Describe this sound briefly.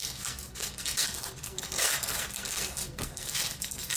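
Basketball trading cards flipped through by hand, an irregular run of soft clicks and rustles as the cards slide and snap off the stack, over a low steady hum.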